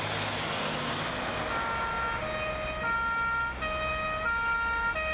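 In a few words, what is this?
siren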